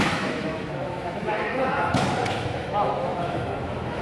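A volleyball struck hard by hand: one sharp hit just after the start, like a serve, then two quick hits about two seconds later as the ball is played on the other side, ringing in a large hall over crowd chatter.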